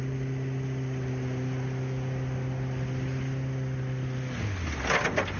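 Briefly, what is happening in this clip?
Mercury outboard jet motor pushing a jon boat at speed, running at a steady pitch.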